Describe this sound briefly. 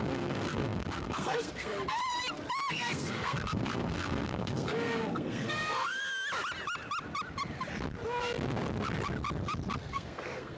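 Two riders screaming and shrieking while being flung on a slingshot ride.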